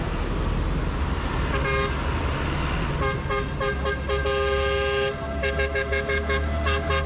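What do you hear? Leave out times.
Tractor engine running steadily.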